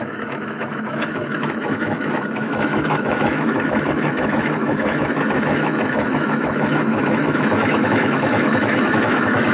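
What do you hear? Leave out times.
LG washing machine motor, fed from a variable-frequency drive, starting up and spinning up a toothed drive ring that turns six small generators at once.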